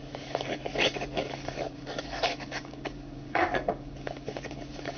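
A knife blade cutting and scraping along a padded paper mailer envelope, with crinkling paper, a run of small scratchy strokes and clicks. About three and a half seconds in comes one sharp knock, the knife being set down on the wooden table.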